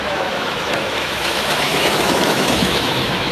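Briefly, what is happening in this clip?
Model diesel locomotive rumbling past along the track.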